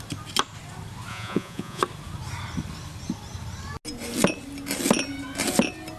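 Cleaver chopping peeled green bananas on a plastic cutting board: two separate knocks in the first half, then four chops about two-thirds of a second apart near the end.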